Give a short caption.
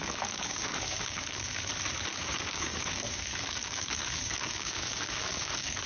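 Summer sausage frying in butter in an aluminium Swedish army mess kit pot.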